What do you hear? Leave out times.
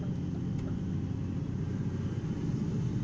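Engine of the vehicle being driven, heard from inside the cab: a steady hum that shifts pitch in steps and climbs slowly.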